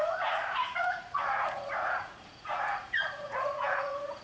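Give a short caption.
A pack of beagles baying and barking almost without pause, several voices overlapping at different pitches: hounds giving tongue as they run a rabbit.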